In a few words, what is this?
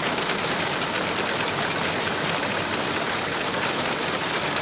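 machinery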